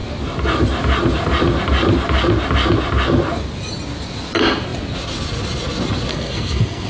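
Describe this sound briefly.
Hand plane blade being honed, rubbed back and forth across sharpening plates in quick, rhythmic scraping strokes, in three bouts with short pauses between them.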